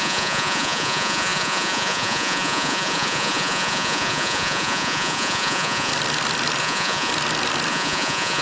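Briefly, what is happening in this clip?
Steady engine noise of armoured vehicles driving past, heard as an even, unchanging din over the hiss of an old film soundtrack.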